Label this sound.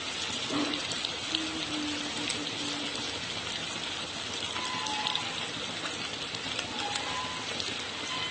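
frying food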